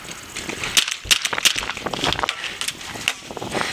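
Paintball markers firing: a handful of sharp, irregularly spaced pops, three close together about a second in and another strong one near the end.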